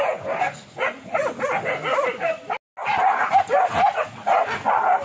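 A pack of hunting dogs barking and yelping in rapid succession, with a brief dropout about two and a half seconds in.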